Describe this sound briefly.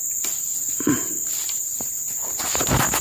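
Steady high-pitched insect drone, crickets or similar, from the streamside vegetation.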